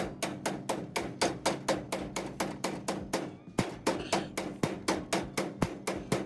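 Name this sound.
hammer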